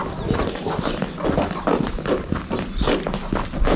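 Footsteps of two people, an adult and a child, walking on a dirt and gravel lane: an uneven run of short crunching steps.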